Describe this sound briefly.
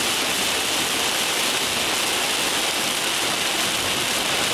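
Heavy downpour from a thunderstorm beating on a car's roof and windshield, heard from inside the cabin as a steady, loud hiss.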